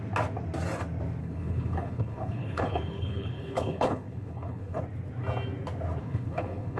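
A utensil mashing thick vegetable bhaji in a pan: irregular knocks and scrapes against the pan, about a dozen over several seconds, over a steady low hum.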